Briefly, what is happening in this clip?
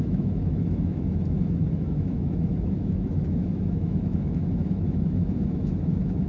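Steady low rumble of an Airbus A320neo's jet engines and rushing air, heard from inside the passenger cabin in flight.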